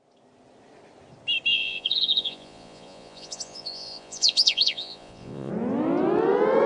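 Birds chirp in short calls over a faint outdoor background; then, about four and a half seconds in, a civil-defence siren winds up, its pitch rising steadily and levelling into a held wail.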